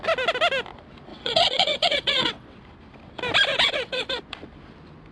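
A dog chewing a rubber rhinoceros squeaky toy, making it squeak in three quick bursts of rapid squeaks.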